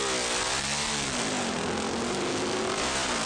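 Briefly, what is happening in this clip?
Racing motorcycle engine running loud.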